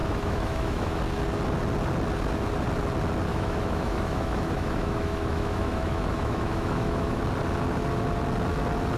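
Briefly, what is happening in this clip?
Aprilia Tuono V4 1100's V4 engine pulling at highway speed under heavy wind rush on the microphone.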